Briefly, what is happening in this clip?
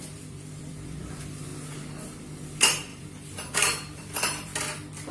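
Metal tubes and fittings of a child's tricycle knocking and clinking as they are handled and fitted together during assembly.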